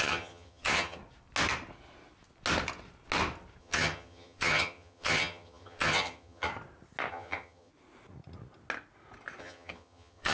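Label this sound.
hammer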